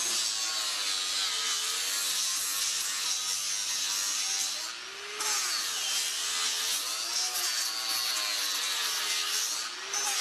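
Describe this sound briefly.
Handheld angle grinder grinding down a rough cut on a steel dozer blade to clean it up for welding. The motor's pitch sags and recovers again and again as the disc bites into the steel and is eased off, over a steady hiss of abrasive on metal, with a few very short letups.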